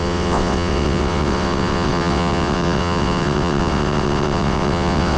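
Day & Night heat pump outdoor units running in cooling mode: steady condenser-fan whoosh over a low, even compressor hum. A single sharp click about half a second in.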